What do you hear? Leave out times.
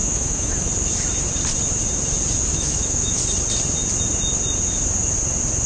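Steady high-pitched drone of a rainforest insect chorus.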